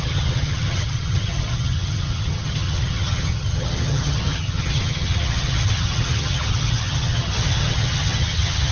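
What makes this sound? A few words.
sizzling steak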